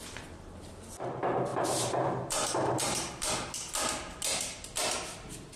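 Hand staple gun firing staples through snooker table cloth into the wooden rail, a sharp snap about twice a second starting about a second in.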